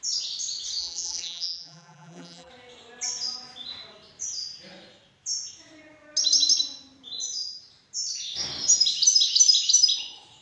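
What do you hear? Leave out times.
European goldfinch singing.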